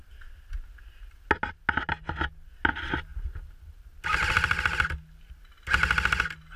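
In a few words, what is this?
airsoft gun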